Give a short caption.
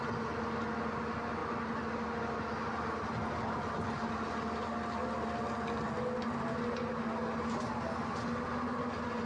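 Excavator's diesel engine and hydraulics running steadily, heard from inside the operator's cab while the joystick controls are worked.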